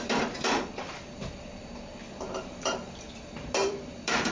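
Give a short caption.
Kitchen clatter: metal pots, pans and utensils knocking and scraping in scattered clanks.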